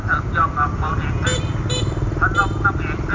Speech > Solo speech
Thành Long 5000 Một Ký, Táo Thanh Đậm Bao Ngọt 10 Ngàn Một Ký
Man sell dragon fruit and apple. Record use iPhone 7 Plus smart phone. 2024.11.11 16:43